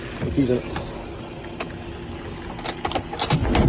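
Keys jangling on the ignition of a 2004 Chevy Silverado as the key is turned, a few sharp clicks about three seconds in, followed by a low rumble rising as the engine is cranked near the end.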